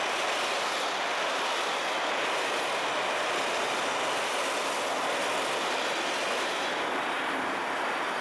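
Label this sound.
freight train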